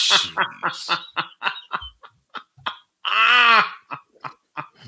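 A man laughing hard in short breathy bursts that die away. About three and a half seconds in comes one long, high, rising-and-falling squeal of laughter.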